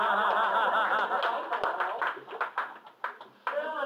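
Audience laughing together, then scattered clapping that breaks in about one and a half seconds in and thins out, with one sharp knock in the middle. A voice starts speaking again near the end.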